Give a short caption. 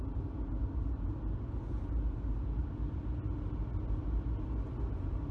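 Steady low rumble of engine and road noise inside the cabin of a moving Citroën Evasion 2.0 HDi diesel minivan.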